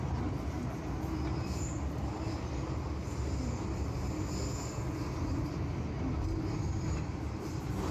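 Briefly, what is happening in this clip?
Metro-Cammell M-Train electric multiple unit running between stations, heard from inside the car: a steady rumble of wheels and running gear, with faint high wheel squeals coming and going.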